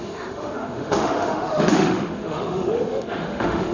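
Kickboxing kicks and punches landing with sharp smacks: two loud ones a little under a second apart near the middle, amid voices shouting.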